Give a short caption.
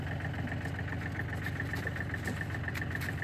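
An engine idling steadily.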